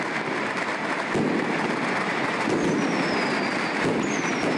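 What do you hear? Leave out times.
Dense, continuous crackling and banging of Chinese New Year firecrackers and fireworks going off together.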